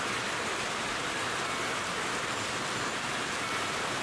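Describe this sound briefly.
Steady, even hiss of outdoor noise, like wind or rain, with no strikes or rhythm in it.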